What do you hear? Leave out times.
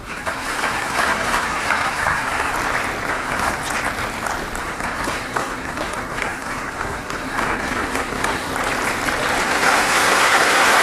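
Audience applauding.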